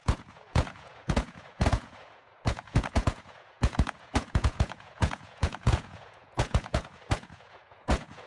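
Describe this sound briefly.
A line of several AR-15-style rifles firing at once during a shooting drill.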